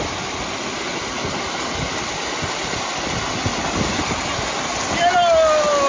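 Shallow mountain stream rushing over boulders, a steady wash of running water. Near the end a man's voice calls out briefly.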